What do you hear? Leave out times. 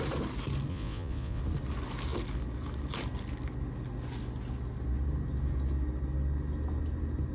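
Clear plastic shrink wrap being peeled off a cardboard laptop box, crinkling and crackling irregularly.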